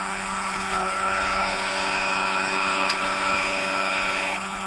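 Battery-powered onion-cutting machine's electric motor running with a steady buzz. A faint click comes about three seconds in.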